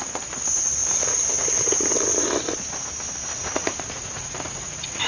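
A steady, high-pitched chorus of night insects, with soft eating sounds over it: sipping broth from a spoon and slurping noodles.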